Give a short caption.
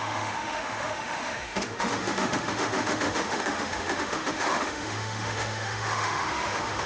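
A small motor or engine running steadily with a low hum.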